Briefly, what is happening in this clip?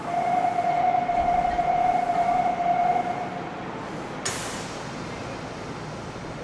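Inside a Nagoya Municipal Subway 3050-series car standing at a station.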